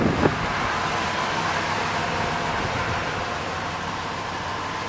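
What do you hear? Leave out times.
Supercharged V8 of a 2003 Ford F-150 Harley-Davidson pickup idling steadily.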